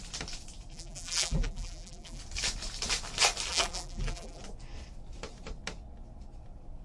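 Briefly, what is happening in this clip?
A plastic trading-card pack wrapper crinkling and tearing open in the hands, with cards being handled and shuffled.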